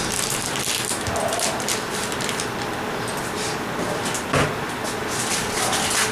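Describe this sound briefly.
Thin plastic bag crinkling and wet crepe paper squelching as the soaked paper is wrung out by hand, with scattered small crackles and two sharp clicks.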